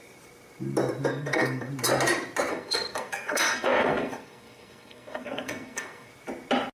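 A slotted aluminium tube clinking and scraping against the toothed metal pot grate of a propane camp stove as it is worked down onto the grate bars. It makes a string of irregular metal clicks and knocks, the loudest about three and a half seconds in.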